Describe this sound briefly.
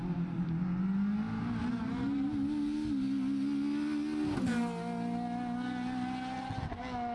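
Rally car engine at full throttle, the revs climbing steadily.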